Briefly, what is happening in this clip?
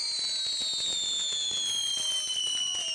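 Ground fireworks and firecrackers crackling and popping in a dense, rapid string, with a high whistle falling slowly in pitch.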